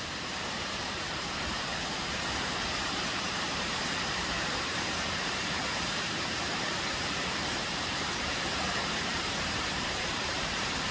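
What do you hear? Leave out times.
Tall waterfall plunging down a rock cliff.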